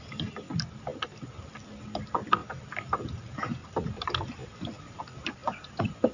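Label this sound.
fishing gear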